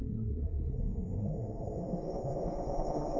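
Low, steady rumbling drone with a few held tones, faint high tones joining about half a second in, swelling louder over the last two seconds.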